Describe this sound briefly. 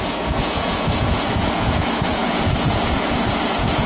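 1999 Whirlpool ACM052XJ0 5,000 BTU window air conditioner switched on: a few clicks from its control knob.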